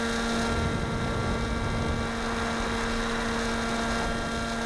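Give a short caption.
Electric motor and pusher propeller of an EasyStar RC model plane running steadily, heard from a camera mounted on the plane.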